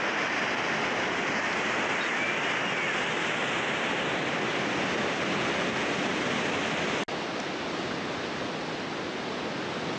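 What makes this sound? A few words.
surf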